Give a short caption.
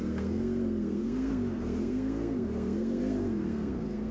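Side-by-side (UTV) engine heard from the driver's seat, revving up and down over and over as the throttle is worked to crawl over rocks and ruts.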